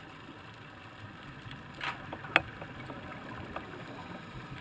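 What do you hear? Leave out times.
Scuba diver's breathing heard underwater through a regulator.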